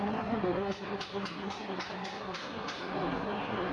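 CP Class 2000 electric multiple unit running, heard from on board: a steady rumble with a low hum, and from about a second in a run of eight or nine sharp clicks, about four a second, from the wheels on the track.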